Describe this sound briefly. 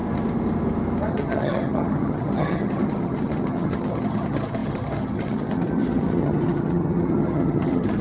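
Interior of an Alexander Dennis Enviro400 double-decker bus under way, heard from the lower deck: the engine and drivetrain run and change pitch with the driving.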